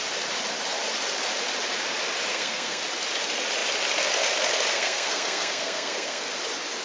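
Lego trains running on plastic track: a steady rushing whir of small motors and wheels, swelling for a moment about three and a half seconds in as a train passes close.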